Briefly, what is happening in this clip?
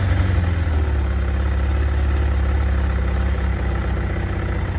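2003 Ducati 999's Testastretta L-twin starting from cold.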